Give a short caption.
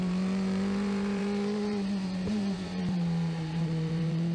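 Dallara F317 Formula 3 car's Mercedes-HWA four-cylinder engine heard from the cockpit at racing speed.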